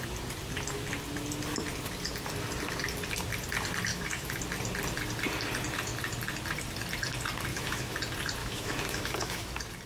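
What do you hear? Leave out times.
A thin stream of tap water trickling into a sink while a Persian cat laps at it, giving many small, irregular wet clicks and drips.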